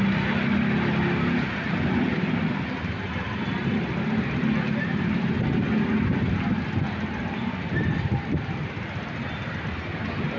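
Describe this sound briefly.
City street ambience.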